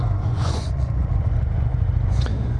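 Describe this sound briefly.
Motorcycle engine running with a steady low drone.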